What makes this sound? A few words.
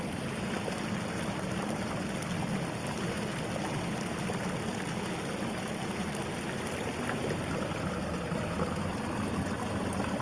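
stream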